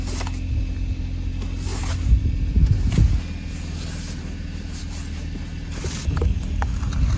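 Snow brush and plastic ice scraper sweeping snow off a car's windows in a few short strokes, over a steady low rumble.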